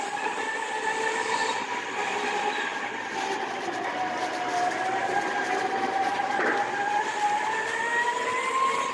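Go-kart motor whining steadily while driving, its pitch slowly dipping and then climbing with speed, over a constant rush of noise. A brief knock sounds about six and a half seconds in.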